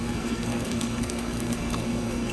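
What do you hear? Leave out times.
A cat eating wet food from a paper plate: faint small chewing and licking clicks over a steady low hum.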